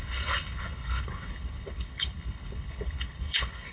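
Sipping a drink through a wide straw, then chewing strawberry popping boba with small wet clicks as the pearls burst, and one sharp mouth click near the end.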